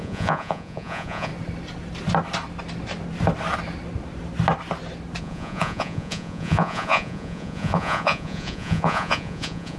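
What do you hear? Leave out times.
Knife chopping vegetables on a cutting board.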